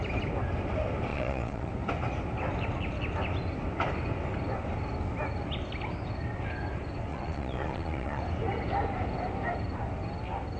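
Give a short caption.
Birds chirping and calling in open countryside at dusk over a steady low rumble, with a faint high, evenly pulsing trill throughout.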